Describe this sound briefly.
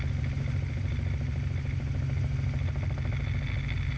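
Light helicopter's engine and rotor in steady flight, heard from inside the cabin: a loud, deep, unchanging drone.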